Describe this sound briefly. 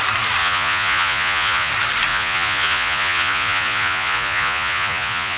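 HO-scale model trains rolling on KATO Unitrack.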